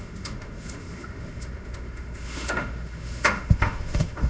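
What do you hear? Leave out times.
Metal clicks and knocks of brake pads and caliper hardware being fitted by hand onto an F-150's front brake rotor.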